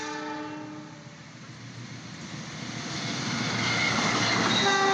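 KAI CC206 diesel-electric locomotive sounding its multi-tone horn in a long blast, then the train coming up and passing with swelling engine and wheel noise, and a second, shorter horn blast near the end.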